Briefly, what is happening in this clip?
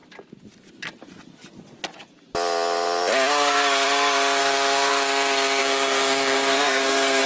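Engine of a Woodland Mills HM130MAX portable bandsaw mill running steadily while the band blade saws through a log.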